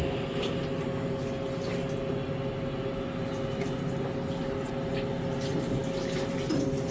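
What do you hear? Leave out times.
Steady electrical hum of equipment, holding several fixed pitches, with a few faint taps and handling sounds.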